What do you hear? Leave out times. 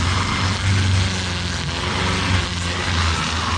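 A Sand-o-Flex flap wheel on an extension shaft, spun by a DeWalt drill, brushing down the charred surface of a torch-burned wood carving. The drill runs steadily with the hiss of the abrasive against the wood, and its pitch wavers a few times as the pressure changes.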